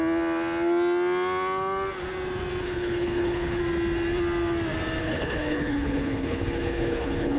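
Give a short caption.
2022 BMW S1000RR's inline-four engine at full race revs, heard from on board.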